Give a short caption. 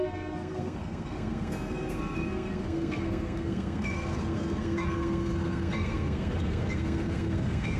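Diesel freight train of EMD locomotives, an SW1500 and a GP9.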